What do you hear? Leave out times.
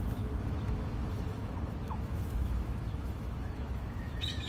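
Sumatra chickens clucking quietly while they forage.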